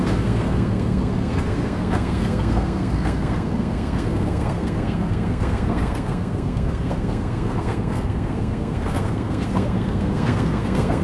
新港漁港, Chenggong Township - The quayside
The quayside, Very hot weather
Zoom H2n MS+ XY
Taitung County, Taiwan